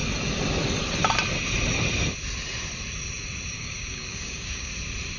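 A low rumbling noise that drops away after about two seconds, then water being poured from a steel flask into a small cooking pan.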